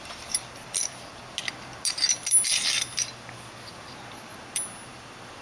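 Small metal parts of a Reznor waste oil burner nozzle line assembly clicking and clinking as they are handled and fitted together by hand. There are a few light clicks, a quick cluster of clicks about halfway through, and one sharper click near the end.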